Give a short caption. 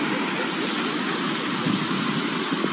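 Swollen, muddy river rushing over stones and small rapids: a steady noise of fast-flowing water.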